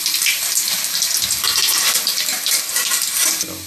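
Hot oil sizzling and crackling in a karahi as deep-fried onion fritters (piyaju) are lifted in a wire skimmer, with oil running and dripping off them back into the pan.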